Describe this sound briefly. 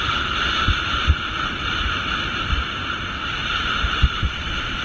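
Beta 350 dirt bike engine running steadily under way on a dirt trail, with wind buffeting and bumps on the helmet camera's microphone.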